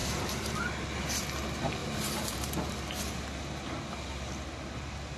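Mahindra Arjun Ultra tractor's diesel engine running steadily as it hauls two trailers heavily loaded with sugarcane, with the trailers rumbling over a dirt road. The sound slowly fades as the rig pulls away.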